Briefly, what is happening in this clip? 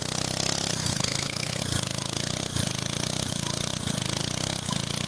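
Mini bike's 5 hp Briggs & Stratton single-cylinder engine running hard while the rear tire spins on asphalt in a burnout.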